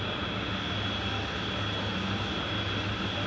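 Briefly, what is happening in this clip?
A steady mechanical drone with a constant high-pitched whine over a low hum.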